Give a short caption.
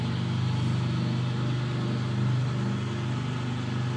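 Motor-driven etching press running steadily, its motor giving a low, even hum as the felt-covered bed is drawn under the steel roller.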